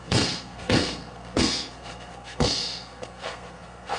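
Four sharp strikes in quick succession: a gloved jab, cross and hook smacking against held strike pads, then a leg kick landing, the last one a little longer.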